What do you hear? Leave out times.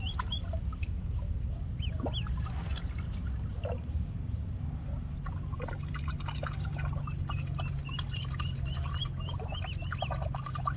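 Duckling peeping in repeated runs of quick, high cheeps. Other lower-pitched calls and knocks come between the runs, over a steady low hum.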